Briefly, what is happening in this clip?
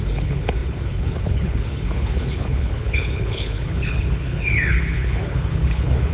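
Birds calling: a few short high chirps.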